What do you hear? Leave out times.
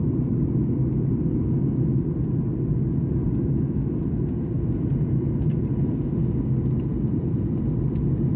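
Jet airliner cabin noise heard inside the cabin while climbing after takeoff: loud, even low engine and airflow noise, with a faint steady high tone over it.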